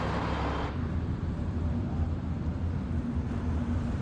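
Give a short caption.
Road traffic and car engine noise.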